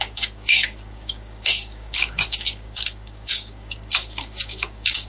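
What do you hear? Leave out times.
Hard plastic toy food pieces clicking and tapping together as they are stacked and pressed into place: an irregular run of sharp clicks.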